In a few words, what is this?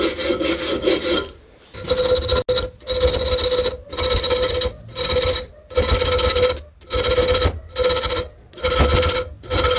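file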